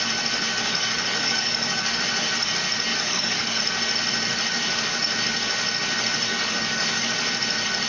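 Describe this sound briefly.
Metal lathe running under power, turning a large metal tube on a light finishing cut: a steady machine whine with a cutting hiss.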